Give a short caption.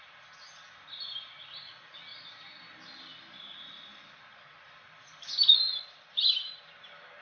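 European robin singing: short phrases of high, thin, fast-changing warbling notes with pauses between them, over a faint steady hiss.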